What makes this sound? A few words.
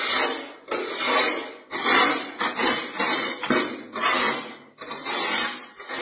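frost scraping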